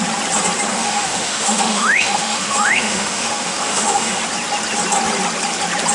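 Water trickling and splashing from a thin plastic tube onto a toy tractor, over the steady hum of a small water pump feeding the tube.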